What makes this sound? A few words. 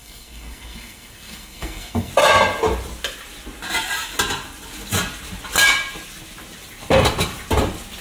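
clinking objects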